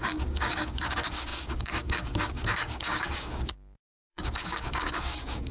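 Fountain pen nib scratching across paper in quick cursive strokes, in two runs with a short break about two-thirds of the way through as the pen lifts between words. Faint.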